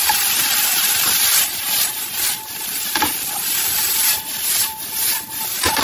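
Sauce sizzling in a hot wok while dried pollock strips and shishito peppers are stir-fried with a wooden spatula scraping across the pan. Near the end the wok is tossed, with two sharp knocks.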